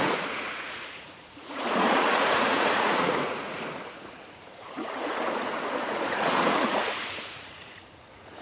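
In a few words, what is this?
ocean waves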